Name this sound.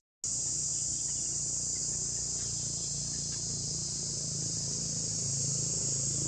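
insects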